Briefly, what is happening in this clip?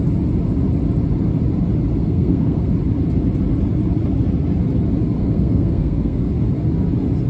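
Steady low rumble of engine and airflow noise inside the cabin of a Boeing 737-700 airliner on approach.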